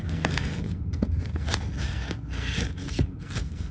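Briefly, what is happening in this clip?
Cardboard box flaps and foam packing sleeves being handled: irregular scraping, rustling and light knocks, with a plastic document sleeve crinkling.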